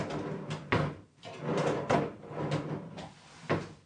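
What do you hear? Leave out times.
Wooden drawers of an unfinished-pine IKEA chest of drawers being slid in and pushed shut: a run of sharp wooden knocks and scrapes.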